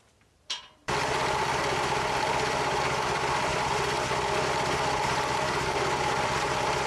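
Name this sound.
sawmill engine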